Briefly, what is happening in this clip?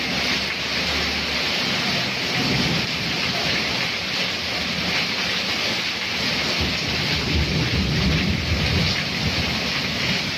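Heavy downpour: a steady hiss of rain on the road and roof, with water streaming off the roof edge, and low rumbles underneath.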